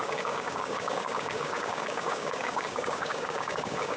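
Geothermal mud pot bubbling close up: many quick, irregular plops and pops as gas bursts up through the hot mud.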